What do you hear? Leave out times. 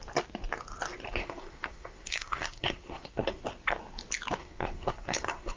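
A person biting and chewing a flaky Danish pastry.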